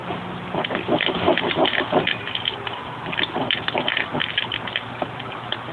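Pen drawing on milk-carton cardboard: faint, irregular scratchy strokes as the outline is drawn.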